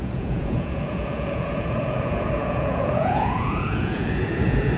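Mitsubishi IGBT-VVVF inverter and traction motors of a Yokohama Subway 3000S train starting off from a station, heard inside the car. Over a steady low rumble, a thin whine holds one pitch, then rises smoothly about two and a half seconds in and levels off higher as the train begins to accelerate.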